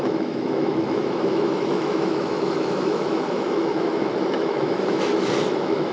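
Backpacking gas canister stove burner running steadily under a kettle of water, then shut off near the end as its valve is closed.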